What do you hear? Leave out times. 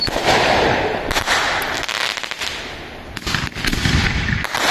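Fireworks going off in quick succession: sharp bangs and dense crackling.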